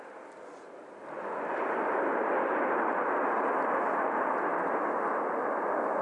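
Pratt & Whitney JT8D jet engines of an SAS MD-82 going into reverse thrust on the landing roll: a steady rushing noise that swells about one and a half seconds in and then holds loud.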